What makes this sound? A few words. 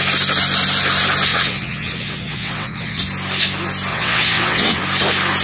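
pressure washer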